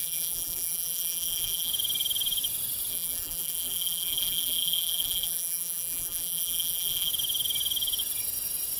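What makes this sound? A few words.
cricket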